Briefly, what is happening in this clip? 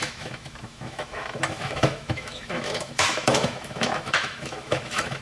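Thin clear plastic clamshell container of salad greens being handled and opened: irregular crackles, snaps and sharp taps of the plastic, with scattered knocks.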